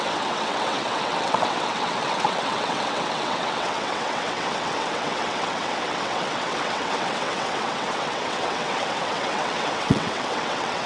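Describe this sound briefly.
Steady rushing of a shallow stream running over rocks, with a few sharp knocks of stones being handled.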